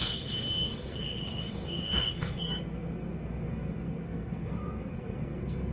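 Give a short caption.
Solaris Urbino 12 III city bus's diesel engine idling steadily, heard from on board.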